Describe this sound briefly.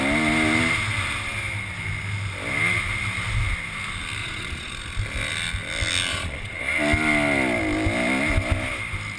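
Motocross bike's engine revving hard, its pitch climbing and dropping back again and again as the rider accelerates and backs off around the dirt track.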